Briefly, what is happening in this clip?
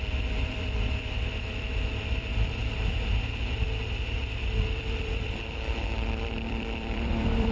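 Turbocharged Mazda two-rotor rotary engine and propeller running in flight, a loud steady drone mixed with wind rush over the microphone.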